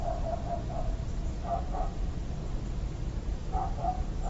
Soundscapes > Urban
Quinzano Verona Distant amb1
The distant rumble of Verona, Italy, recorded from the heights of Quinzano hills in the afternoon of the january 1st. Low roar of the city, a few birds, dogs, some firecrackers. Wide AB omni stereo, recorded with 2 x EM272 Micbooster microphones & Tascam FR-AV2
distant, verona